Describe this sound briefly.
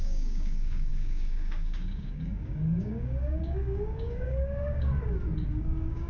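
Scania L94UB single-deck bus's diesel engine heard from inside the saloon, running on the move.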